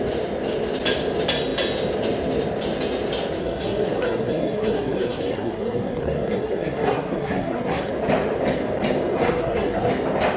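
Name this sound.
power hammer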